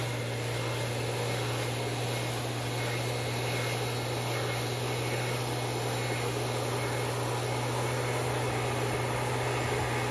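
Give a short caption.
Husqvarna 150BT backpack leaf blower's two-stroke engine running at a steady high speed, with the rush of air from its nozzle blowing across the leaves.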